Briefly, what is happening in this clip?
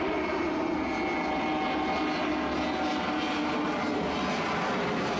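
McDonnell Douglas MD-83's Pratt & Whitney JT8D-219 turbofans at climb power just after takeoff. A loud, steady jet roar whose tones slowly glide down and back up as the aircraft climbs away.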